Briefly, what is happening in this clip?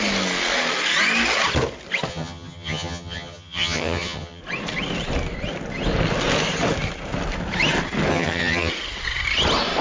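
Team Corally Kagama XP 6S RC monster truck being driven hard. Its brushless electric motor whines, rising and falling in pitch with the throttle, over a steady noise of tyres on the ground.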